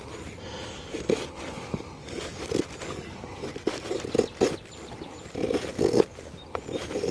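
A D2 steel fixed-blade bushcraft knife shaving curls off a piece of dry seasoned wood: about a dozen short, irregular scraping strokes as the blade bites and slices along the grain.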